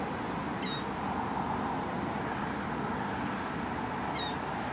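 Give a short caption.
Outdoor ambience.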